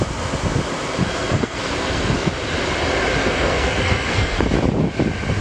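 Electric passenger train running past on the curve, its rolling noise swelling toward the middle, mixed with heavy wind buffeting the microphone.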